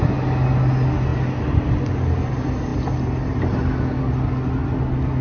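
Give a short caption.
Large Liebherr R 976 crawler excavator working, its diesel engine running steadily at a constant low note. A few short sharp noises rise above the engine.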